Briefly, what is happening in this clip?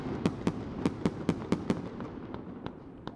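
Aerial firework shells bursting in rapid volleys.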